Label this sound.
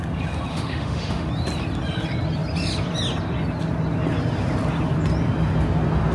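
bird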